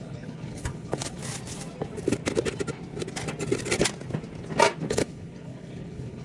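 Irregular clicks, scrapes and clatter of hands and utensils working at a sushi counter, over a steady low hum. The loudest clatter comes just before five seconds in.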